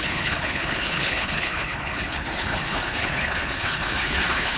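Heavy-haul truck diesel engines running steadily, a constant low rumble.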